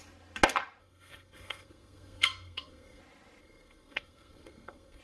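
Casino chips and playing cards being handled on a felt blackjack table as a losing bet is collected. One sharp clack comes about a second in, then a few fainter clicks as the chips go into the dealer's chip rack.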